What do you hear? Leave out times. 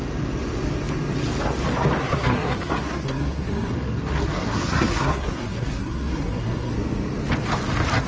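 Takeuchi excavator's diesel engine running under load as its bucket digs into mud and riprap.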